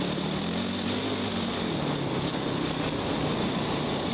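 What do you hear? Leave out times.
Kawasaki KFX450R quad's single-cylinder four-stroke engine under way, its note rising and falling again and again as the throttle is worked.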